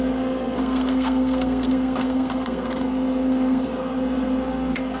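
Steady electrical hum of an open refrigerated drink vending machine: one low tone with a higher overtone. Light clicks and rustles of paper bills being handled, with a sharper click near the end.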